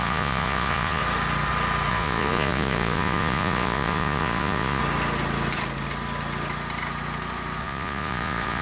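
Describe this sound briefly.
Rayco RG 1625 stump grinder running under power as its Greenteeth cutter wheel grinds into a stump. The engine runs steadily, its note dipping and recovering a couple of times as the wheel bites, over a steady high whine.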